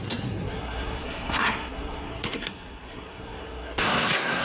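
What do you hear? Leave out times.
Fastpitch softball bat hitting pitched balls again and again in batting practice.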